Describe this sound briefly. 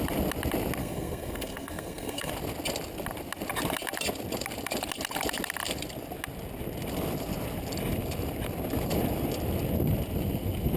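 Mountain bike riding fast down dirt singletrack, heard from a camera on the bike: a steady low rumble of wind and tyre noise.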